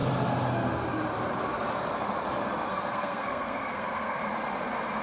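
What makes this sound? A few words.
freight train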